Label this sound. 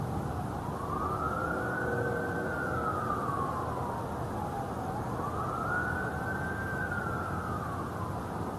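siren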